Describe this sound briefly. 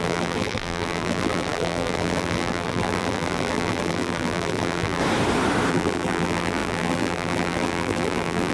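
Muddy river in full flood, its fast brown water rushing and churning in a steady, unbroken noise, swollen and carrying washed-in landslide soil.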